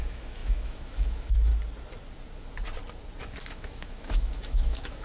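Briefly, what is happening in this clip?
Hands handling trading cards on a tabletop: scattered soft thumps against the table.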